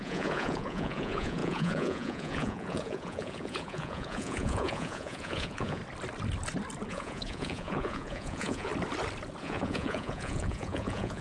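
Water lapping and splashing against a fishing kayak's hull, with irregular small knocks and some wind on the microphone.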